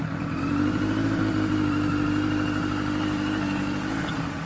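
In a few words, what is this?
motorcycle engine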